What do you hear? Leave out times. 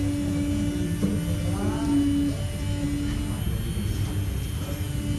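Small handheld electric grinding pen running with a steady low hum that breaks off and comes back several times as its tip grinds at an iPhone 7 home button assembly.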